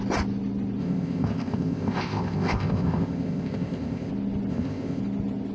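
Sand rustling and scraping as a desert viper shuffles its body down into loose sand. The scraping is densest in the first half-second, with a sharp click about two and a half seconds in, over a steady electrical hum.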